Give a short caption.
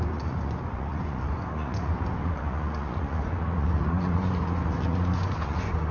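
A few faint clicks and taps of plastic console trim as the shift boot and bezel are pressed back into the center console, over a steady low hum.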